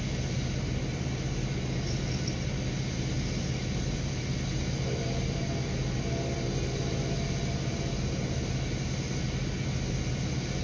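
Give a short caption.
Bucket truck's engine running steadily, as when it powers the boom's hydraulics to lift logs.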